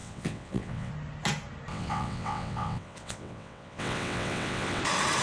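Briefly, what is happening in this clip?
A quick run of handling sounds from household goods: separate knocks, clicks and short clinks.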